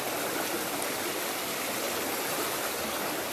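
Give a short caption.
Shallow rocky stream rushing over boulders in close-up rapids, a loud and steady wash of water.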